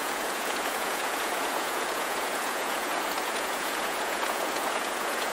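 Gentle rain falling steadily, an even soft patter with the odd faint drop standing out.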